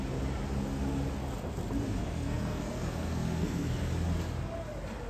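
A motor running with a low, steady rumble that drops away about four and a half seconds in.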